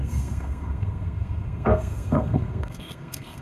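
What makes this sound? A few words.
vegetable peeler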